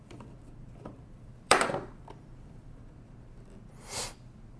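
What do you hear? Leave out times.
Screwdriver work on a 1920s Monroe mechanical calculator: the last side-panel screw being backed out with faint handling ticks.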